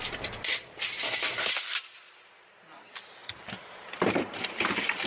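Tape measure being reeled in and handled, clicking and rattling in two stretches, about half a second in and again about four seconds in.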